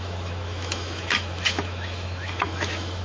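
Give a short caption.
A fixed-blade knife cutting a notch into a sapling pole, with irregular sharp knocks and cracks as the blade bites into the wood.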